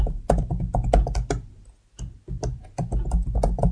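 Typing on a computer keyboard: a quick run of key clicks, a short pause about halfway, then more typing.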